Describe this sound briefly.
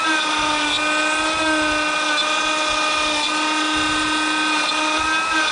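Trim router on a desktop CNC running at high speed as its bit mills plywood: a steady, high-pitched motor whine with a light cutting noise.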